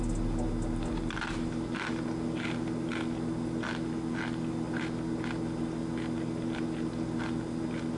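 A person chewing a crunchy chip, about two crunches a second, growing fainter as it is eaten, over a steady low hum.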